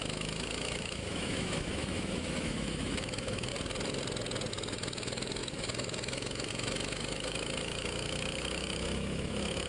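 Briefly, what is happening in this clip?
Go-kart engine heard from on board at racing speed, its pitch rising and falling continuously as the throttle opens and closes through the corners.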